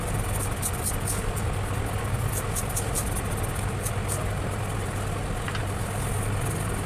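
Colored pencil scratching on paper in short, irregular strokes as a tree is shaded green, over a steady low hum.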